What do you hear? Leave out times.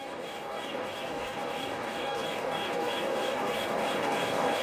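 A machine running with a steady hum and one constant tone.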